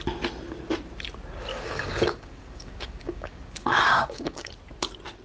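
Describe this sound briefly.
Close-miked eating of a cold acorn-jelly rice bowl with kimchi and vegetables: chewing with a run of crisp crunches.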